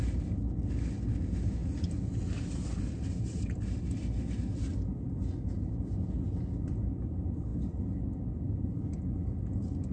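Steady low vehicle rumble heard from inside a parked car's cabin, with paper wrapper crinkling for about the first half.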